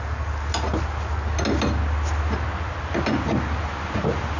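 Metal spanner clicking and knocking on a Citroën 2CV's steering track-rod adjuster as it is turned to set the tracking: about six sharp clicks, some in quick pairs, over a low steady hum.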